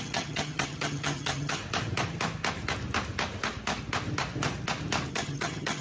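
Wet hand slaps, about four a second, as a palm repeatedly claps over a car radiator's outlet while a hose flushes water through it and water sprays out. This pulses the flow to push out built-up dirt from the clogged core. A steady low rush of water runs underneath.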